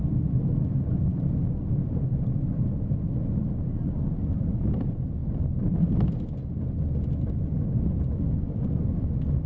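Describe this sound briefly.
Steady low rumble of a moving vehicle, road and wind noise buffeting the microphone.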